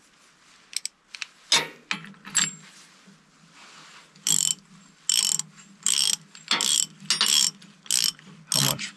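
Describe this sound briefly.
Hand ratchet wrench clicking as a bolt is run down to snug the clutch onto the engine shaft. A few scattered clicks first.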